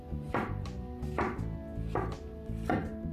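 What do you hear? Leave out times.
Knife slicing button mushrooms on a bamboo cutting board.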